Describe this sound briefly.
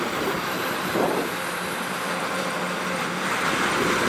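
Kubota DC105X combine harvester running while it cuts rice: a steady diesel engine drone with a few short knocks.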